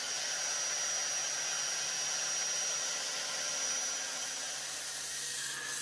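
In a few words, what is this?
belt grinder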